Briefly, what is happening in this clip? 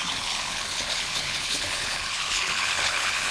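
Children's electric toothbrush buzzing steadily in the mouth while teeth are brushed.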